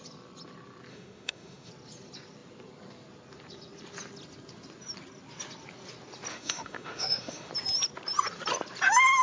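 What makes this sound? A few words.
dog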